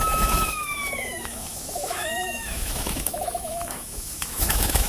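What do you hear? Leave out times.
Pigeons flapping their wings as they crowd in to feed, with a few bird calls over a rough rumbling noise.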